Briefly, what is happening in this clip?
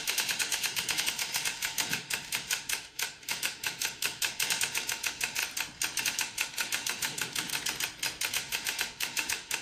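Hand-cranked Dean and Bean 3D-printed sock knitting machine running, its needles clacking up and down in a rapid, even clatter as the cam ring is turned to knit a tube. It is really loud, with a few brief hitches in the rhythm.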